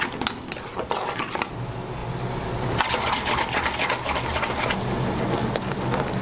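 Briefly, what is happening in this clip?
A metal spoon scraping and clinking against metal pans as curries are stirred on a gas stove, in irregular strokes, over a steady low hum.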